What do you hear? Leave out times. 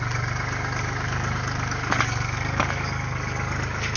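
Tractor engine running steadily, turning a home-built tractor-mounted earth auger through its PTO shaft as it bores into clay soil.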